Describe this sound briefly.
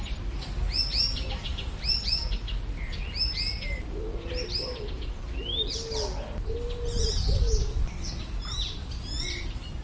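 Icterine warbler singing: a fast, varied stream of chirps, whistles and repeated short phrases.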